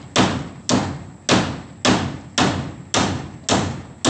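Steady, repeated strikes, about two a second, from a pair of pliers used as a hammer on the joint where a wooden brace pole crosses a papaya trunk. Each blow is sharp, with a brief ringing tail.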